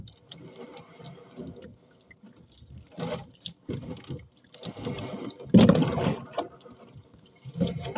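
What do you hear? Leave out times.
Wet fishing net being hauled by hand into a small boat.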